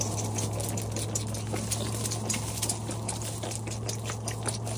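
Baby goat suckling milk from a bottle's nipple: quick, irregular wet clicks and smacks. A steady low hum runs underneath.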